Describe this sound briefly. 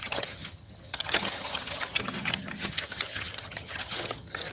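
A clear plastic bag and a plastic packet of detergent powder crinkling and rustling as they are handled, with irregular crackles throughout.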